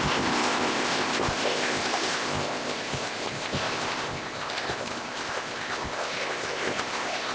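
Rushing white water of a river riffle around a canoe, loud at first and easing off as the canoe moves into calmer water, with a few sharp knocks.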